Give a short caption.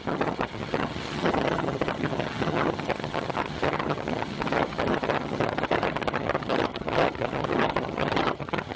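Strong wind buffeting the microphone in gusts over the rush of rough sea and the churning wash of a pilot boat running at speed alongside the ship's hull.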